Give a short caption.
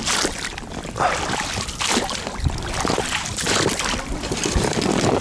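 A small inflatable boat working through a river logjam: irregular knocks and scrapes of branches against the boat, with water sloshing and splashing.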